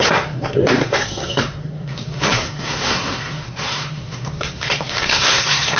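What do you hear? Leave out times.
Hands handling a cardboard trading-card box and tearing open a silver foil card pack: irregular crinkling, scraping and tapping as the wrapper is opened and the stack of cards is set down on the table. A steady low hum runs underneath.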